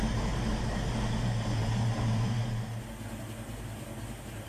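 Ford Fox-body Mustang engine idling steadily with a deep, even hum. It drops in level about three seconds in.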